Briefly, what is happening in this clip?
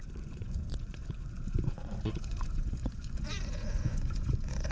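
Underwater water sounds.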